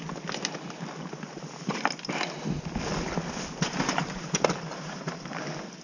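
Wind rushing on the microphone, with a string of scattered sharp knocks and scuffs, most of them in the middle few seconds.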